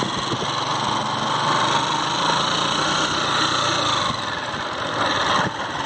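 Small motorcycle engine running steadily as the bike is ridden along, with a constant low drone.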